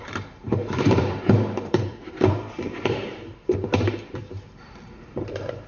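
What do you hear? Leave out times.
Hard plastic food storage containers and their snap lids clacking and knocking against each other and the wooden tabletop as they are handled, nested and set down.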